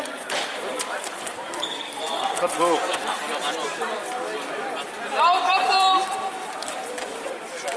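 Background chatter of voices in a large sports hall, with a loud, drawn-out shout about five and a half seconds in that rises and then holds its pitch. Scattered short thuds sound through it.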